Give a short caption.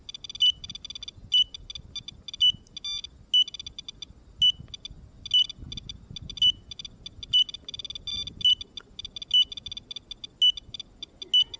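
Geiger counters (a SOEKS and a DP802i) counting radiation.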